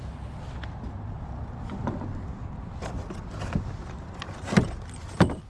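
Small metal rudder hardware clicking and clinking as it is handled, with a few sharp clicks in the second half, the loudest about four and a half and five seconds in, over a steady low rumble.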